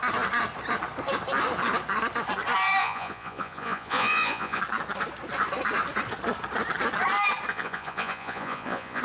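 A flock of domestic ducks calling without a break, a dense chatter of quacks, with louder single calls about three, four and a half and seven and a half seconds in.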